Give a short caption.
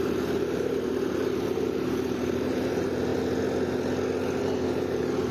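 Diesel engine of a small tractor running steadily under heavy load as it tows a combine harvester by a cable, straining hard enough to lift its front wheels.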